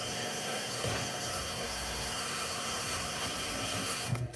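A steady electric buzz at one unchanging pitch, which cuts off abruptly near the end.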